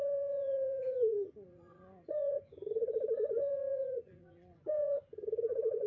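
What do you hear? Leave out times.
Male Barbary dove (local puter, ringneck dove) cooing over and over.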